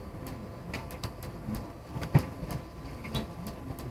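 A cat lapping water from a ceramic bowl: faint quick clicks of the tongue, about three a second, slightly irregular, one a little louder about two and a half seconds in.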